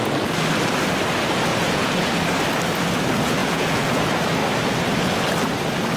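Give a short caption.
Steady rush of water and spray from a speeding powerboat's hull and wake in choppy inlet water.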